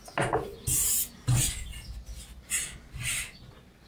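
Hand-handling sounds of rubber stamping: a knock, a short scrape, a thump as the inked clear stamp is set down and pressed onto the card, then softer paper rustles.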